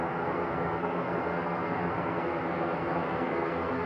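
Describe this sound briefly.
Royal Air Force Airbus A400M's four turboprop engines running at low power as it taxis.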